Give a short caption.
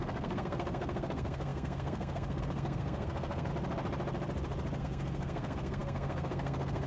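Helicopter in flight: steady engine and rotor noise with a rapid, even chop from the blades.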